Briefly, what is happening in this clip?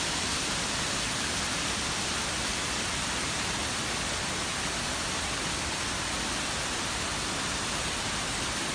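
Steady roar of Iguaçu Falls: river water rushing through rapids and pouring over the falls into the gorge, an even, unbroken rush of white noise.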